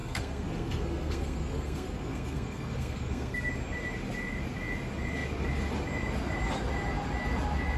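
Inside a Moscow Metro car: steady rumble and hum of the train. About three and a half seconds in, a high beep starts repeating evenly, roughly three times a second: the warning signal that the doors are about to close.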